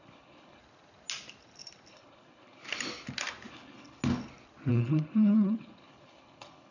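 Sharp plastic clicks and taps as a small flathead screwdriver pries at a pressure clip in the Samsung Q1 Ultra Premium's plastic case, the loudest snap coming about four seconds in. A brief low hum follows about a second later.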